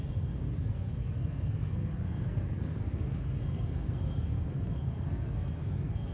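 Steady low rumble of busy outdoor city-street ambience, with traffic noise and no distinct events.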